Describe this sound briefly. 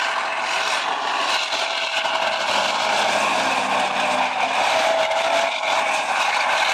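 T-55 tank's V12 diesel engine running hard as the tank drives across soft ground, with its steel tracks clattering.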